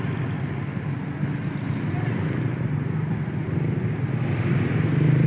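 Motorbike and car traffic on a busy street: a steady low engine hum that grows louder near the end.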